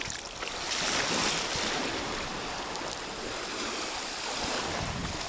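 Steady rush of small waves washing onto a sandy beach, mixed with wind buffeting the microphone.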